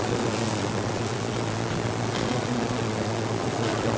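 Steady hiss over a low hum, with no other event standing out: the background noise of a lecture-room recording, from room ventilation and the recording chain.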